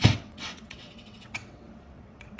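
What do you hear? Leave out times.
A screwdriver tightening the screws on the metal lid of a KS0-Pro crypto miner. It comes in about six short bursts of scraping and clicking.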